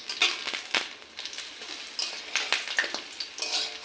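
Masoor dal fritters frying in oil in a steel kadai, a steady crackling sizzle. A spatula knocks and scrapes against the pan as the fritters are turned, with one sharp knock about a second in.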